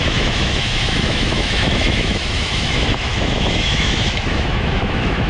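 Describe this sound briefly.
Steady wind noise buffeting the microphone of a camera carried by a rider at racing speed.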